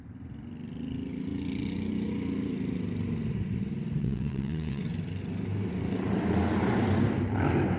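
A motor vehicle driving past close by: its engine and road noise swell for several seconds, peak near the end, then begin to fade.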